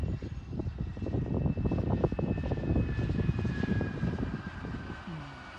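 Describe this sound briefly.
Jet airliner on the runway.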